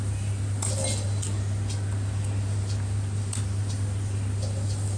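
A few faint, scattered clicks and taps as fingers set cashews, glacé cherries and raisins into cake batter in an aluminium tin, over a steady low hum.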